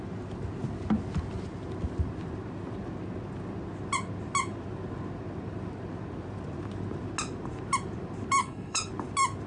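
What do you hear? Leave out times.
Asian small-clawed otter giving short high-pitched squeaks.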